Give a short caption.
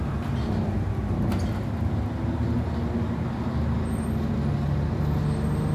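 A bus's engine and drivetrain heard from inside the saloon as it drives, with a steady drone of engine and road.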